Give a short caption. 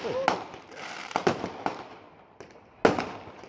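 Aerial fireworks going off in quick succession: many sharp bangs, each ringing on briefly as it fades.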